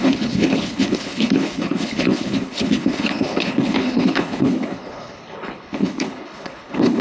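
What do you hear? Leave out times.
Irregular clicks, taps and scraping of hand work on an electrical wall box, as a device is screwed into place and adjusted. There are two busy stretches of handling with a few single knocks between them.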